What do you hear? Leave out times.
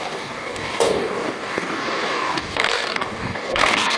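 Inline skate wheels rolling and scraping on an asphalt rink.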